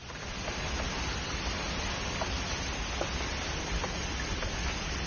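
Steady outdoor background noise with a constant high-pitched hiss and a few faint ticks, after the sound drops out briefly at the very start.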